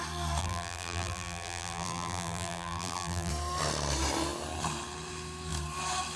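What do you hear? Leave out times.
SAB Goblin 500 electric RC helicopter in low, banked flight: the main rotor blades chop steadily under a motor-and-gear whine whose pitch and loudness rise and fall with the manoeuvres.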